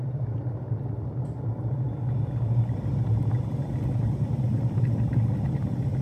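Russell Hobbs electric kettle boiling, a steady, deep noise of water coming to the boil, with steam rising from the spout. It cuts off suddenly near the end.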